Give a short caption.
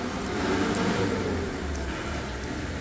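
Road traffic rumbling steadily.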